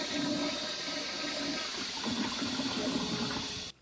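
Water running steadily with a rushing sound, cut off abruptly just before the end.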